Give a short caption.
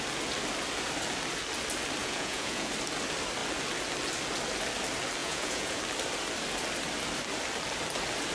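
Steady rain falling: a dense, even hiss with scattered ticks of drops striking surfaces.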